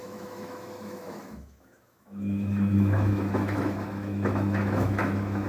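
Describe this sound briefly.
Daewoo DWD-FT1013 front-loading washing machine in its softener rinse.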